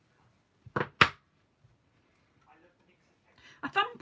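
Two quick, sharp knocks about a quarter second apart, about a second in: hard craft tools being set down on the crafting table.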